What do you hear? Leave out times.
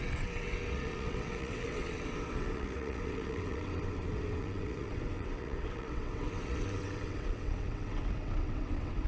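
Motorcycle engine running at road speed with heavy wind rush on the microphone.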